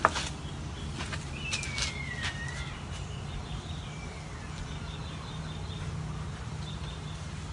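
Backyard ambience: a steady low hum, with a single bird call gliding down in pitch about one and a half to two and a half seconds in, and a few light taps near the start, the loudest a sharp one just after half a second.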